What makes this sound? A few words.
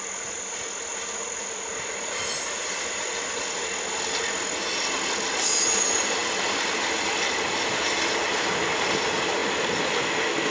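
train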